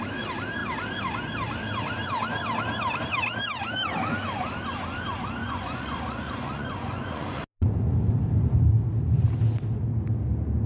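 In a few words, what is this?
police siren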